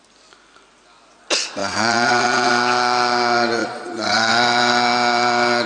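Drawn-out chanted 'sadhu' calls in a low male voice, each held on one steady pitch for about two seconds, starting about one and a half seconds in after near-quiet, with a short knock just before the first call.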